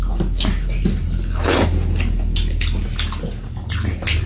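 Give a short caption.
Close-up wet chewing and lip smacks of people eating by hand, with short sharp clicks scattered throughout and fingers squishing dhindo and curry on metal plates, over a steady low hum.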